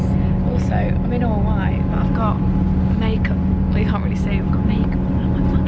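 Women talking over the steady low rumble and hum of a moving passenger train, heard from inside the carriage.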